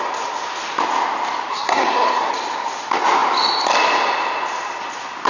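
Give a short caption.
Tennis ball being struck by rackets in a volley drill on an indoor court.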